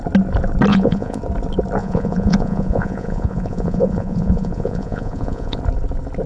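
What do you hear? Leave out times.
Muffled underwater sound picked up by a camera below the surface.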